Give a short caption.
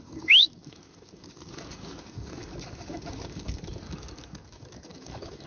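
Pigeons around a loft.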